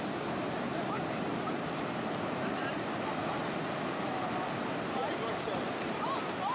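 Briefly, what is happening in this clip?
Steady wash of ocean surf and wind on the beach, with scattered voices of people calling out and chattering over it.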